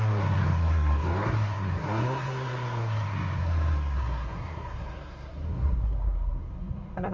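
Mercedes G 500 4x4² twin-turbo V8 revved hard through its side-exit exhausts. The pitch climbs and falls about three times, with a last burst of throttle near the end.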